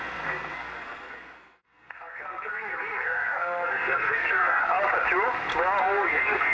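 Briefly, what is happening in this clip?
Single-sideband voice on a 144 MHz amateur radio contact: talk.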